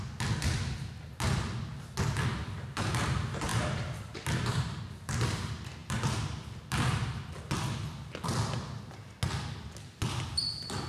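Basketball being dribbled on a hardwood gym floor: a steady run of bounces, about one every three-quarters of a second, each echoing in the hall. A brief high squeak comes near the end.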